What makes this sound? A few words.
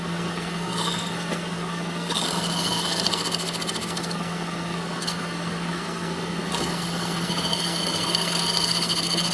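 power tool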